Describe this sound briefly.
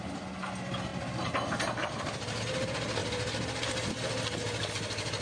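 A hydraulic crawler excavator's diesel engine running steadily under load, with a steady whine, while its bucket scrapes and knocks against broken concrete rubble.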